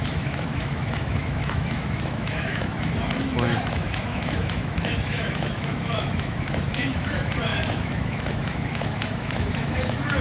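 Jump rope slapping a rubber gym floor in a steady rhythm of quick clicks, over the steady low hum of a large drum fan.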